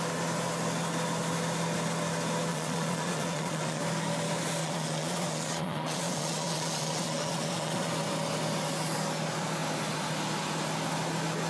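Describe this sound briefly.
Steady drone of the HK 36 TTC Super Dimona motorglider's turbocharged Rotax 914 engine and propeller, heard from inside the cockpit. It is a constant low hum over a rush of airflow noise.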